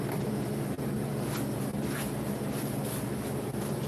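A steady low mechanical hum, with a few light clicks as a projector is handled.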